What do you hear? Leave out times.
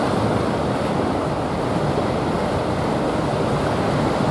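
Steady rushing of wind on the microphone mixed with the wash of the sea, even and unbroken, with no distinct engine tone.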